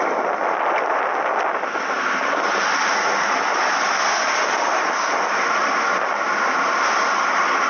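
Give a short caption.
Steady road noise of a bicycle being ridden along a road: tyre rumble and rushing air, with no clear changes.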